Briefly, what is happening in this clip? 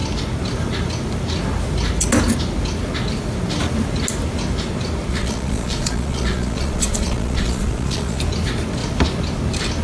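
Scattered small, irregular clicks and taps of hand work on cuckoo clock parts.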